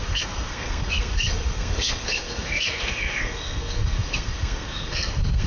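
Small songbirds chirping around the nest: a scatter of short, high calls, a few of them in quick pairs, over a low rumble of wind on the microphone.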